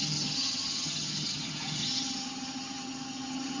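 CNC gantry mill's spindle running at 8,000 RPM while its end mill slots a groove in an aluminum plate, under a steady hiss of air-blast mist coolant, with a steady hum of several even tones beneath.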